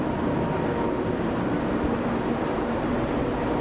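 A marine engine running: a steady drone with a faint constant whine.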